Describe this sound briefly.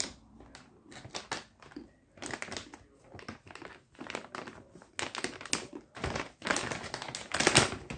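A crinkly peanut packet rustling and crumpling as it is handled.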